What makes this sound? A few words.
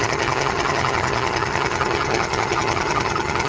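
diesel engine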